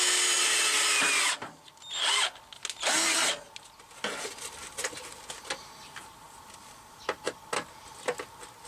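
Cordless drill boring through thin rusty sheet steel, running at a steady pitch and stopping about a second in. Then the sheet metal is handled with scrapes and rattles, followed by several sharp clicks of a hand riveter on the cone's seam.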